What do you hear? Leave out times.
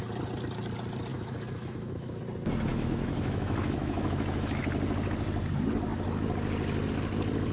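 Small outboard motor running steadily as it pushes an inflatable dinghy under way.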